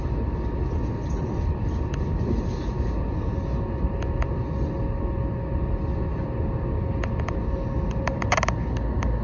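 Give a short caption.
Electric commuter train running, heard from inside the carriage: a steady low rumble with a faint steady tone over it and occasional light clicks.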